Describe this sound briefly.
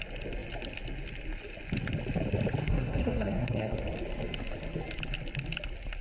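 Scuba diver's exhaled bubbles from the regulator, heard underwater through the camera housing.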